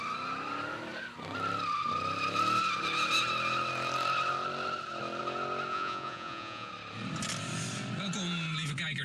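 Car tyres squealing in one long, steady screech with an engine running underneath. About seven seconds in, the squeal stops and rougher engine and road noise takes over.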